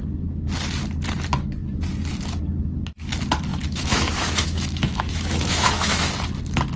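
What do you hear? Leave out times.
Thin plastic takeout bag crinkling and rustling in fits and starts as a hand rummages in it.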